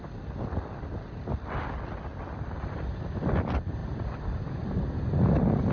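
Wind rushing over a helmet-mounted microphone on a moving Bajaj Pulsar NS200 motorcycle, with engine and road noise underneath. The rush grows louder about five seconds in.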